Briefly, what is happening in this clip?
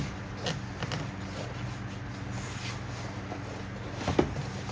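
Corrugated cardboard box being handled and turned on a desk.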